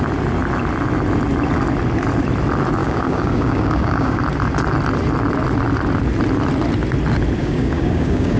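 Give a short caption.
Wet-street city traffic: a steady hiss of tyres on wet road with low engine rumble.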